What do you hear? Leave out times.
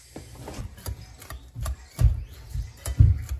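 Wire balloon whisk mashing boiled potatoes with milk in a pot: irregular clicks and scrapes of the wires against the pot.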